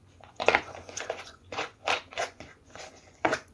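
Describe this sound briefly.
Plastic water bottle crackling in the hand: a run of sharp crinkly snaps as it is handled and the cap is screwed back on after drinking.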